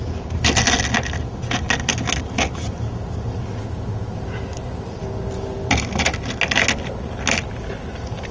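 Small steel needle roller bearings clicking against each other and the steel of a Spicer T-90 transmission cluster gear as they are laid one by one into its bore beside the dowel pin. The light metallic clicks come in two bunches, about half a second in and again around five and a half seconds in.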